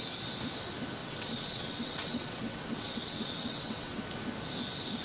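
A calling rainforest insect: faint, high-pitched hissing pulses about a second long, repeating about every second and a half, four times.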